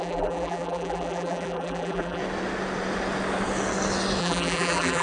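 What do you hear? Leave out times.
A motorcycle passing by.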